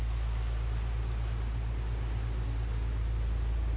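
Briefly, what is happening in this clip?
Sightseeing boat's engine droning steadily underway, heard from aboard.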